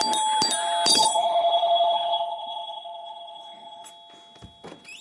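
Doorbell chime rung repeatedly: several quick ding-dong strikes in the first second, then the last two tones ring on and fade away over about three seconds.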